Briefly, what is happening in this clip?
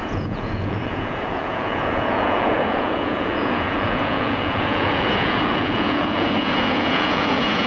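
Boeing 747-400ER's four General Electric CF6-80C2 engines at takeoff power as the jet climbs out and passes overhead.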